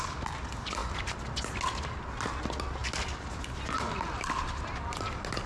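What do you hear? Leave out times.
Pickleball play: sharp pops of paddles hitting the plastic ball and the ball bouncing on the hard court, coming at an irregular pace throughout, over a steady low rumble.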